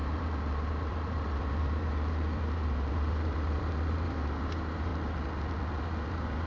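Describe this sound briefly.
Cummins inline-six turbo diesel in a Dodge Ram pickup, heard from inside the cab while cruising steadily at about 1,500 rpm and 50 mph with road noise. The engine is still warming up.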